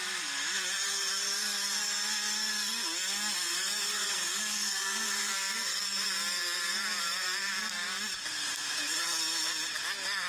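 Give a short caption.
A vintage motocross bike's engine racing, heard from on board: its pitch rises and falls constantly as the throttle opens and closes.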